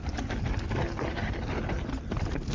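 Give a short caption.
2015 Norco Range enduro mountain bike rolling fast down a dry dirt and rock trail: knobby tyres crunching over the ground, with irregular clicks and rattles from the bike and a low rumble of wind on the microphone, growing louder as speed builds.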